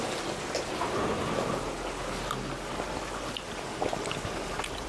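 Rice and rockfish stock simmering in a paella pan: a steady hiss of bubbling with small pops here and there.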